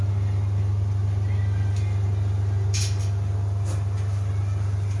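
Hydrafacial machine's vacuum pump running with a steady low hum while set to about 30 kPa of suction. A few short hissy clicks sound about three and four seconds in.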